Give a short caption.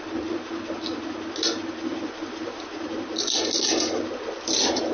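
Close-up eating sounds: irregular crisp crunches and mouth clicks as fried papad and rice are eaten by hand, with light clinks of fingers on a steel plate. A steady low hum runs underneath.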